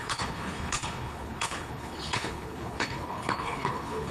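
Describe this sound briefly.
Cleaver chopping through a goat rib rack on a wooden stump chopping block.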